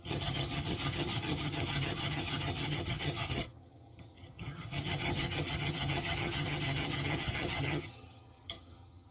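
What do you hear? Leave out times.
Hand files rasping in rapid back-and-forth strokes on the rusted steel of a can opener clamped in a vise, taking off rust.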